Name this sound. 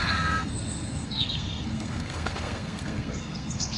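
duck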